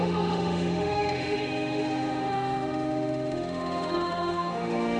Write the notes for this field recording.
Concerto sacro: Totus Tuus Schola Cantorum Sedico